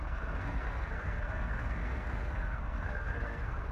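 Harley-Davidson Pan America's Revolution Max 1250 V-twin running as the bike rolls at low speed, a steady low rumble with wind noise on the camera microphone.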